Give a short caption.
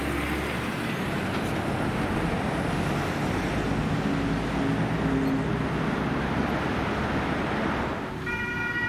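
Heavy truck and road traffic driving past, a broad rumble of engine and tyre noise.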